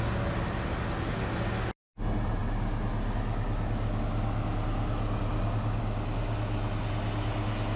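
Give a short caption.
John Deere tractor's diesel engine running steadily under load, working forage-harvesting equipment, with a strong low hum.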